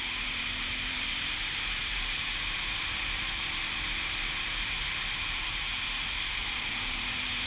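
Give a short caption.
Wind rushing over an action camera's microphone while riding a dual sport motorcycle, with a single-cylinder engine running faintly underneath.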